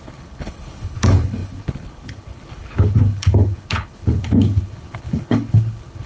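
A kitten's paws thumping and tapping on bare wooden floorboards as it chases and bats a small ball. One knock comes about a second in, then a quick run of thumps and taps, the loudest near the middle.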